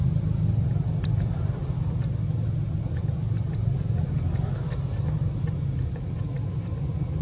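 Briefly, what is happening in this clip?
A steady low rumble, swelling briefly a few times, with a few faint clicks.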